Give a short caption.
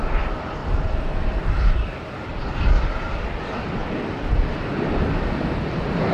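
Jet airliner engines, a loud uneven low rumble with a faint steady whine in it.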